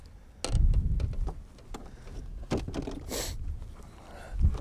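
Clicks and knocks of fishing rods and gear being handled and a person moving about a bass boat, with a brief rustle about three seconds in and wind rumbling on the microphone.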